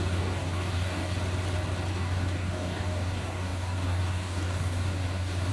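Small combine harvester running steadily while cutting ripe rice: a constant low engine drone with a steady hiss above it.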